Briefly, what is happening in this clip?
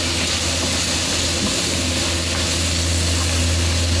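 Pork and shredded cabbage sizzling in a non-stick frying pan as they are stirred with a wooden spatula and chopsticks: a steady frying hiss.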